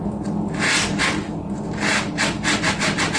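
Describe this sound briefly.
Green sponges soaked in dish soap being squeezed and wrung by hand in a basin of suds: wet squelching of foam and soapy water.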